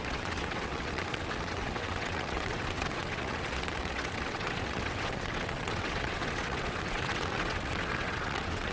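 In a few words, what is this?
rain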